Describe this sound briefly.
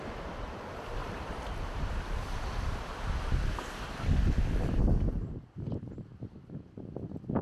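Wind buffeting the microphone over the wash of surf on a beach.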